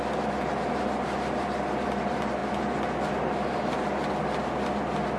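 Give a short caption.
Cotton wool pad rubbed back and forth over the polished leather of a side-elastic shoe, a soft, steady rubbing during mirror-shine polishing, over a constant background hum.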